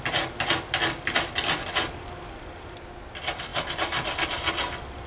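Stiff non-conductive brush scrubbing corrosion off a Mac LC II logic board in quick, scratchy back-and-forth strokes. Two spells of scrubbing, about a second apart.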